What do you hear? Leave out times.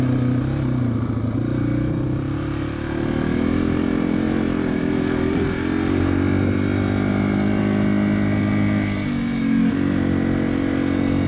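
Dirt bike engine running under way, its pitch climbing and dropping repeatedly as the rider opens and eases off the throttle.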